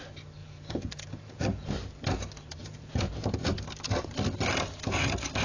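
Stiff steel putty knife scraping and chipping hard, brittle old glazing putty off a wooden window sash: irregular scrapes and small knocks, coming faster near the end.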